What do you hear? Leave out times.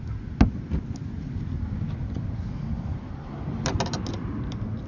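Metal hood-pin clips and the chrome hood pin being handled: a string of sharp metallic clicks and clinks.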